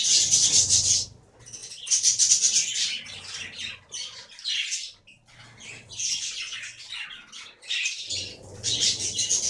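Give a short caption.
A flock of budgerigars chattering continuously, with rapid chirps and warbles that overlap.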